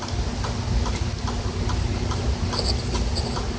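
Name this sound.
scorpion digging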